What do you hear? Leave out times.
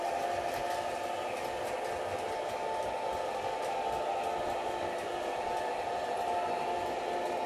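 O gauge model trains running on a three-rail layout: a steady electric motor whine, with the rolling noise of the wheels on the track.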